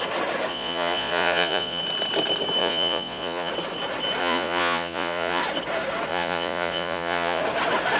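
Electric motor and gearbox of an RC scale crawler whining as it drives up a slope, with dry leaves rustling under the tyres. A thin steady high whine runs through the first half.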